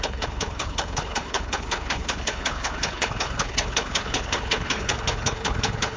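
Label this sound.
diesel engine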